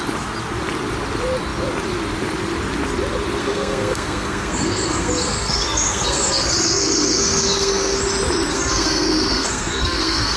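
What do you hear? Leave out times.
Feral pigeons cooing over and over.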